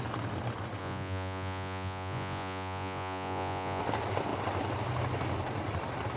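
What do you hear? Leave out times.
Model trains running on the layout's track, a Class 67 locomotive with its coaches among them.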